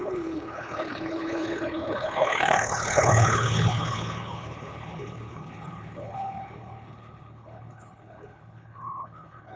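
Swaraj 834 XM tractor's diesel engine running under load at about 1500 rpm while pulling a disc harrow through the soil. It grows louder as the tractor passes close, about three to four seconds in, with a rush of noise, then fades as it moves away.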